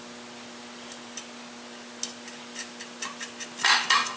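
Light metallic clicks and ticks from nuts being threaded by hand onto the studs of a garage door opener's steel motor plate. The clicks come more often toward the end, with a couple of louder clinks near the end, over a faint steady hum.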